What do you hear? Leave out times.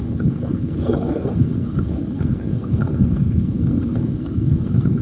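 Low, uneven rumble of wind on an action camera's built-in microphone, mixed with small waves washing against rocks.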